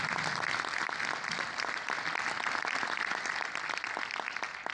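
Audience applauding, a dense run of hand claps that thins out and grows quieter near the end.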